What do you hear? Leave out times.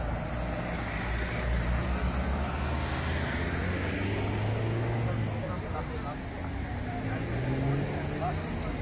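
Street traffic.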